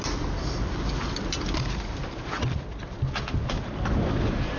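Sharp clicks and knocks, the loudest about two and a half seconds in, as a track bike and its handlebar-mounted camera are jostled while the rider gets moving; near the end wind starts rushing on the microphone.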